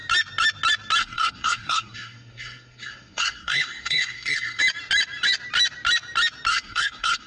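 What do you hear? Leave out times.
Red-legged seriema calling.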